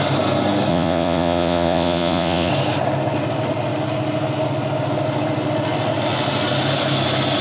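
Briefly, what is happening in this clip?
Gryphon diamond bandsaw running with a steady motor hum, while its diamond blade grinds through the stony skeleton of a Lobophyllia coral.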